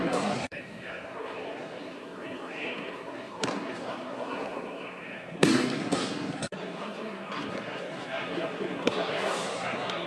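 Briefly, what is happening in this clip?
Indistinct voices echoing in a large indoor hall, with several sharp, heavy thuds scattered through it.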